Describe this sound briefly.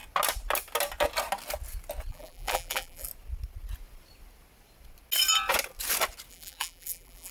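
A knife cutting and sawing through a thin aluminium drink can, in many short, irregular scraping and crinkling bursts as the soft metal tears.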